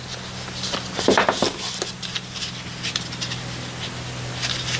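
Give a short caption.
Small cardboard box being worked open by hand: paper scraping and rustling with a few sharp taps and clicks.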